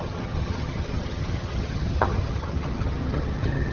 Ave, Ridgewood, NY, USA - After the snow storm
Street sounds after a snow storm.
Man shoveling the snow from the sidewalks.
Zoom h6